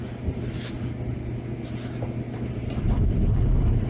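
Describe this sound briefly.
Caster dollies rolling under a wooden base loaded with a pop-up truck camper as it is pushed across the shop floor.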